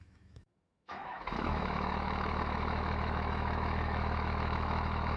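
A 12-valve Cummins diesel engine starting about a second in, catching with a brief burst, then idling steadily.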